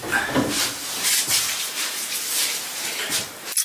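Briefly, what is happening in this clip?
Motorcycle lift table being raised, its mechanism giving a hissing, rapidly clicking sound.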